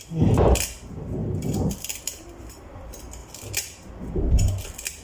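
Kitchen knife scraping and cutting at a raw whole tilapia in a stainless steel sink: a series of short scrapes and clicks, with a louder knock about half a second in.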